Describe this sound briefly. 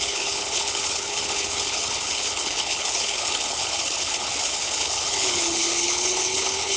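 Small battery-powered electric motor and gear train of a 1950s Linemar Sneezing Bear toy whining steadily.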